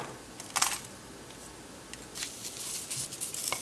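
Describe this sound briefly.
Whole shallots, garlic cloves and chilies being set down and turned by hand in a dry nonstick frying pan.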